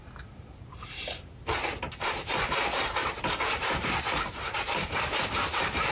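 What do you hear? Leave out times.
Gloved hand rubbing acrylic paint across a stretched canvas.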